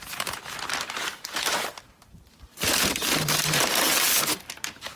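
Brown kraft packing paper being crumpled and rustled by hand inside a cardboard box, in two spells of crinkling with a short pause about two seconds in.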